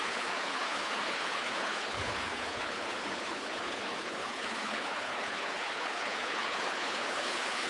Stormy weather and strong wind
Today there was an extreme storm that motivated me to record the resulting soundscapes in a mini-recording-session...